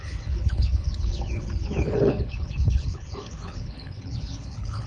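Small birds chirping and tweeting repeatedly over a steady low rumble of wind on the microphone.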